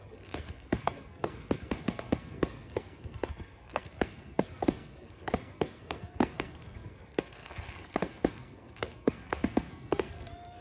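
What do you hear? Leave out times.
Aerial fireworks going off in rapid succession.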